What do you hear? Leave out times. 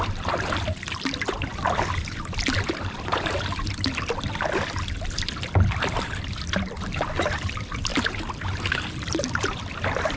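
Kayak paddling: water trickling and dripping off the paddle blades and lapping at the hull, with two sharp knocks.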